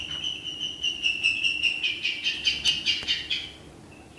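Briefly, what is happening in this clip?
Ducklings peeping.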